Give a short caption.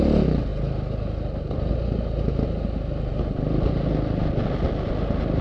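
KTM 530 EXC's single-cylinder four-stroke engine under way on a rough gravel track, its note rising and falling with the throttle, with stones clattering under the tyres.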